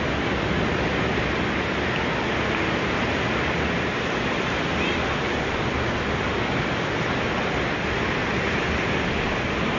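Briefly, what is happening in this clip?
Steady, even wash of surf from the Gulf beach far below.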